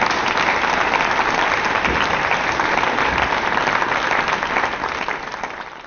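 Audience applauding, a steady clapping that fades away and stops near the end.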